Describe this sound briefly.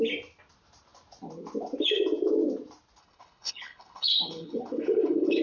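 Domestic pigeon cooing over and over.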